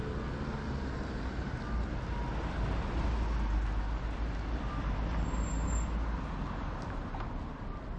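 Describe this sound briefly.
Street traffic noise with a heavy road vehicle passing close.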